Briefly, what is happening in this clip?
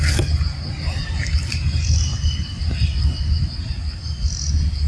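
Steady high insect drone from a forest insect chorus, with a low rumble beneath it and a few sharp clicks or snaps.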